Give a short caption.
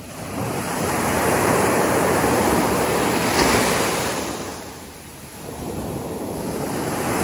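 Small sea waves breaking on a sandy beach and washing up the shore.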